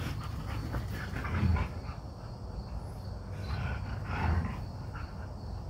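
Two dogs at play, making a few short, soft vocal sounds about one and a half and four seconds in.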